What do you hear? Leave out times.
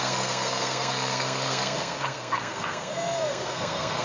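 International Harvester farm tractor's diesel engine running under heavy load as it pulls a weight-transfer sled, a loud steady drone.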